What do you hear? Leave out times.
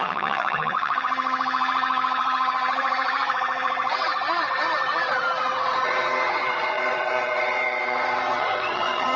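Motorcade escort sirens, several sounding at once.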